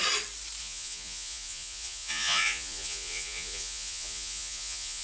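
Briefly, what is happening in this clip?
Bacon sizzling steadily in its fat on a hot carbon steel griddle, with a few sharper crackles now and then.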